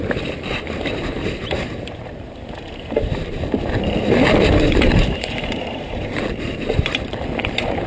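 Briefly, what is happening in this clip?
Mountain bike riding fast over a dirt trail: tyres on packed dirt, wind rushing over the microphone, and the bike knocking and rattling over bumps, with louder swells now and then.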